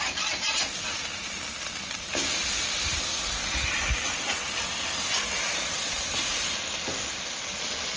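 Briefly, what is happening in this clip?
Lamb burger patties sizzling on a hot steel flat-top griddle just after flipping.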